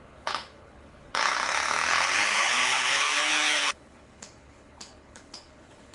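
Cox Medallion .049 two-stroke glow engine being hand-flipped: one sharp pop, then it catches and runs at a high-pitched scream for about two and a half seconds, rising in speed, before cutting out abruptly. Afterwards a few light clicks as the propeller is flicked again.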